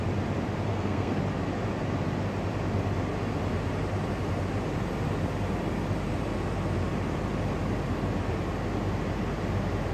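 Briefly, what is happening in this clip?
Steady, loud noise of running plant machinery in the feedwater heater area of a power plant, an even rushing sound with a low hum underneath.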